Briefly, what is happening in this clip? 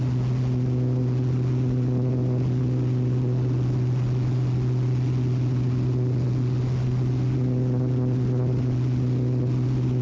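Engine and propeller of a low-flying agricultural crop-spraying airplane holding a steady drone at cruise power, with rushing air, heard from a camera mounted on the aircraft.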